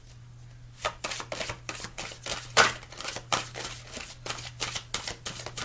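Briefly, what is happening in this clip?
A deck of oracle cards being shuffled by hand, overhand style, giving quick papery clicks and slaps.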